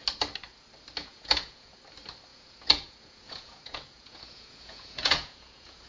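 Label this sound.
knitting machine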